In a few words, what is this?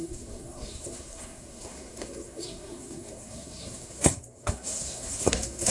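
ball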